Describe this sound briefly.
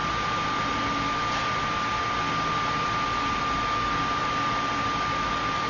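Room air conditioner running: a steady hiss with a thin constant tone over it.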